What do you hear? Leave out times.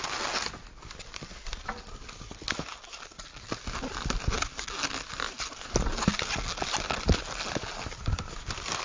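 Inflated latex twisting balloons (260s) squeaking and rubbing against each other as they are handled, twisted and pressed into place, an irregular run of scrapes, creaks and small clicks.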